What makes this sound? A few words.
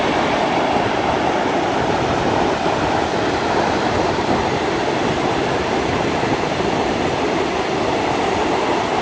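ocean waves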